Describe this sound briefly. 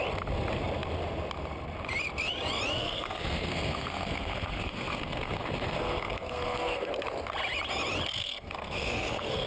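Team Associated RC10B3 electric RC buggy driving hard on asphalt, heard from a camera mounted on the car: its electric motor and gears whine up in pitch again and again as the throttle is worked. Under the whine, a constant hiss of tyres on rough pavement.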